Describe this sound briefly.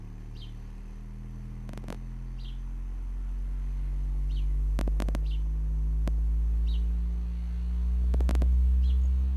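Harbinger VS18 18-inch powered subwoofer playing a frequency sweep at max volume: a deep bass tone that climbs slowly and steadily in pitch and grows louder as it rises.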